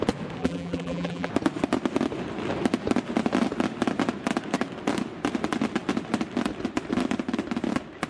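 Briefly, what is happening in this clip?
Fireworks going off in quick succession.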